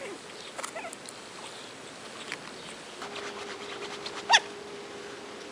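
Malshi puppy vocalising: a couple of short, falling whimpers near the start, then one sharp, loud yip a little over four seconds in.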